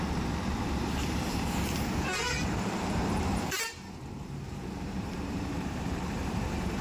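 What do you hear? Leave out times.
Engine rumble and road-traffic noise around an Ashok Leyland bus.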